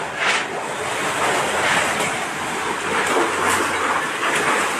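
Typhoon wind rushing through a storm-wrecked shop and buffeting the microphone, in gusts that swell and ease, with a few short clattering ticks.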